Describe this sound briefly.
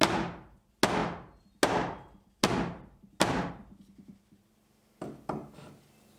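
Hammer striking a steel pry bar driven into plywood siding.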